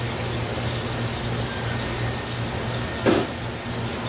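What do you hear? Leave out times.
Steady mechanical hum and hiss of a fish shop's aquarium air pumps and filters, with a constant low hum underneath.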